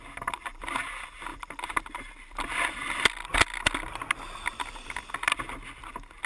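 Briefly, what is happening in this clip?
Muffled underwater sound through a GoPro housing on a scuba dive, with crackly bursts of bubbling from divers' exhaled breath.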